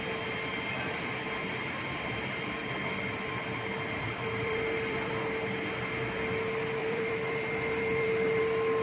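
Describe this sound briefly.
Diamond wire of a CNC single-wire stone saw running over its pulley and cutting through a stone block under a water spray: a steady machine hiss with a held whine that swells and fades slightly.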